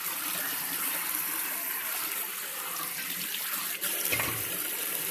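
Kitchen tap running cold water over cooked lasagna noodles in a metal colander in the sink: a steady splashing hiss. A short knock comes about four and a half seconds in.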